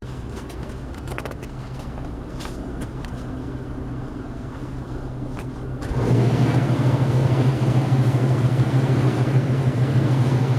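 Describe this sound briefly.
Steady mechanical hum of commercial reach-in freezer cases, their fans and refrigeration running.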